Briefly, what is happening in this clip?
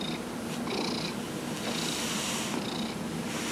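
Domestic cat purring steadily as it is massaged by hand.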